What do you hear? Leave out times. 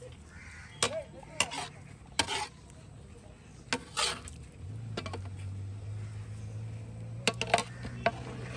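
A long metal ladle stirring rice into simmering chicken gravy in a large metal cooking pot, clinking against the pot's sides in several quick knocks.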